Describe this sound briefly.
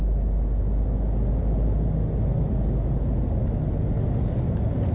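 A small pickup truck drives past close by on a wet lane.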